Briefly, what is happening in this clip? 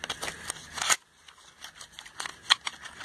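Soft handling noises of a small cardboard nail-polish box and bottle turned in the hand: scattered light clicks and rustles.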